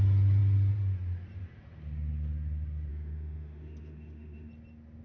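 A motor vehicle's engine running close by, a steady low hum that drops away about one and a half seconds in, followed by a second, lower engine hum that slowly fades.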